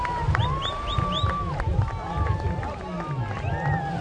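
Several spectators' voices calling out and cheering, one holding a long drawn-out call about half a second in, with a few short high rising chirps near the start. A low rumble of wind on the microphone runs underneath.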